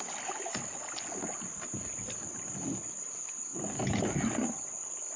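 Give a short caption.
Steady high-pitched drone of insects, with a few knocks and water sloshing as someone wades beside plastic kayaks and handles them.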